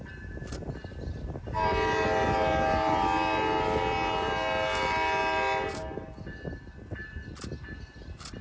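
Horn of an approaching train sounding one long steady blast of about four seconds, starting about one and a half seconds in, over a low rumble.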